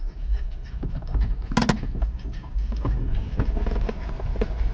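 Car cabin noise: a steady low rumble from the engine and tyres while driving slowly in traffic, with a few scattered clicks and one sharper click a little under two seconds in.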